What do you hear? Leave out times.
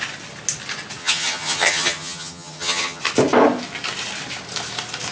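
Small objects being handled at a table in a quiet room: light rustling and scattered clicks.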